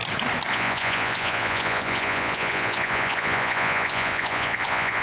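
Spectators applauding, a steady dense clapping.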